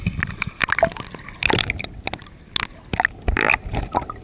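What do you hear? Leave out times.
Water sloshing and gurgling around a GoPro camera's housing as it moves through the surface and underwater with a swimmer's strokes. Irregular sharp splashes and knocks come throughout.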